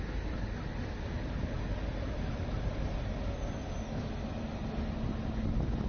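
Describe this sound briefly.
Steady rumble of railway locomotives running in the station yard.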